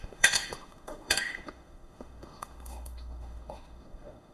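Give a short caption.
Close-up chewing and eating noises picked up by a clip-on microphone, with forks clicking and scraping on plates.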